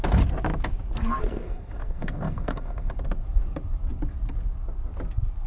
Sound effects > Vehicles
Ford 115 T350 - Steering wheel
115, 2003, 2003-model, 2025, A2WS, August, Ford, Ford-Transit, France, Mono, Old, Single-mic-mono, SM57, T350, Tascam, Van, Vehicle